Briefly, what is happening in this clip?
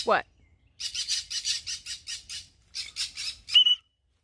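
Green-cheeked conures calling in rapid runs of harsh, pulsed squawks, several bursts in a row, ending in a short clear note.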